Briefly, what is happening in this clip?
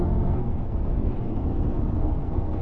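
Chevrolet Camaro ZL1 1LE's supercharged 6.2-litre V8 running hard on a race track, its pitch rising in long pulls as it accelerates, over a constant rumble of road and wind noise.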